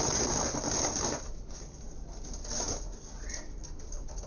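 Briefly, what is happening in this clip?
Spotted dove flapping its wings hard inside a wire cage as a hand grabs it.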